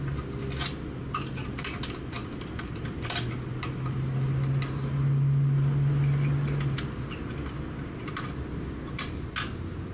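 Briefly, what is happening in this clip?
About ten irregular sharp clicks and taps of small printer parts being handled and pressed into place, as the roller bushings are fitted into their seats on a Samsung ML-1210 laser printer, with a low hum behind.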